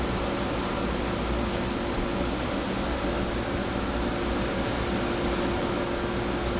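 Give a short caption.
Steady fan noise with a faint steady hum in it, from a GCC LaserPro laser engraver's ventilation stalled on a PCL command error, the job stopped but the fans still running.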